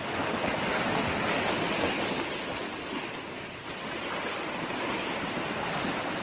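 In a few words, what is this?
ocean waves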